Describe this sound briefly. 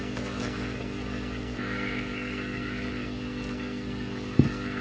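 Plastic bags crinkling in irregular spells as they are handled and lifted out of the tank, over a steady low mechanical hum.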